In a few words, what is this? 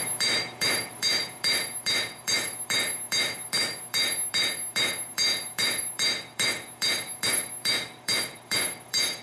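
hammer on anvil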